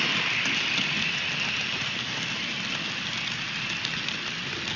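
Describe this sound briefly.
HO-scale model train running: a model BB 67601 diesel locomotive hauling three-axle tank wagons, its motor running and the wheels rolling and ticking on the rails.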